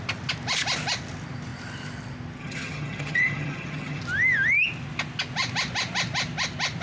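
Indian ringneck parakeet calling: a wavering whistle, a quick cluster of short chirps, then another whistle that dips and rises about four and a half seconds in. A run of about ten sharp calls follows, roughly five a second.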